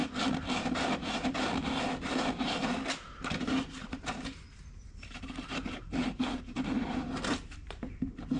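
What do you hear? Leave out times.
Fibreglass hull being abraded by hand around a through-hull transducer hole.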